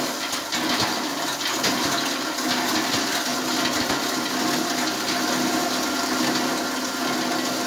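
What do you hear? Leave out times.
Plastic bottle grinder running, its blades chopping PET bottles fed in by hand: a steady machine hum under a continuous crackling, clattering rush of plastic being shredded into flakes.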